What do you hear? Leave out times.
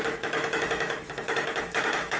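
Two steel spatula scrapers chopping and grinding rolled ice cream base on a frozen steel ice-pan, metal tapping and scraping on metal. A few separate taps come first.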